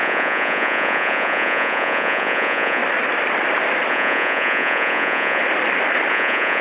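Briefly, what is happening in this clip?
Heavy whitewater of a river rapid rushing steadily and evenly, with no break.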